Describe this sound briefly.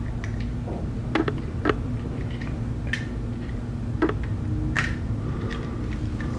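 Irregular small metallic clicks and taps from hands and a thin tool working at the exposed pick-up lever and needle-bar parts of a Singer 348 sewing machine head, over a steady low hum.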